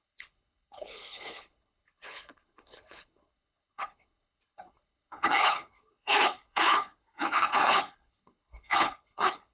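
Metal spoon scraping across a non-stick pan, scooping food in a series of short rasping strokes, the loudest bunched together about halfway through.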